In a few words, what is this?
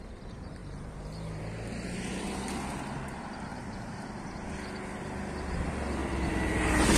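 motorcycle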